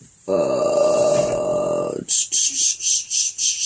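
A woman's voice humming on one steady pitch for under two seconds, then quick, even rattling at about five strokes a second.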